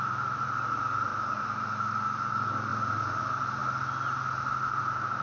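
Chorus of 17-year periodical cicadas (Magicicada): a steady, unbroken droning buzz. A low hum runs underneath.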